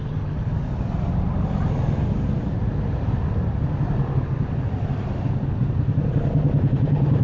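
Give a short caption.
Street traffic of motorbikes and cars passing, their engines a steady low hum.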